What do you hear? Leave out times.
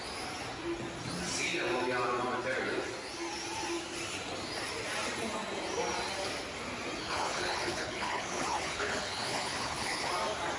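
Electric 1/8-scale RC truggies racing on a dirt track: several electric motors whining, rising and falling in pitch as they accelerate and brake. Voices can be heard underneath.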